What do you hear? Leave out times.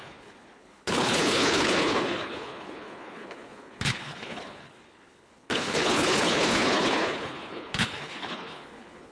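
Fireworks bursting overhead.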